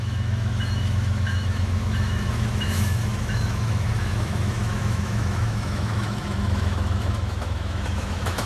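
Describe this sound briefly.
Intermodal freight train passing close by.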